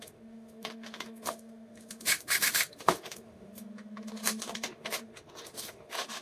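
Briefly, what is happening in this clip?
Small clicks and rattles of hard 3D-printed plastic parts and screws being handled on a workbench.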